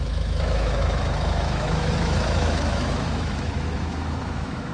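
Low, steady engine hum of a motor vehicle, swelling to a peak about halfway through and then fading away, as a vehicle passing by would.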